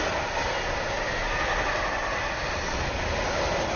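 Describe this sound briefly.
Long freight train of container and swap-body wagons behind an electric locomotive rolling past at speed.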